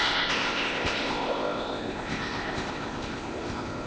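Gym ambience during a basketball free throw: faint crowd chatter echoing in a large hall, with a basketball bouncing on the court floor.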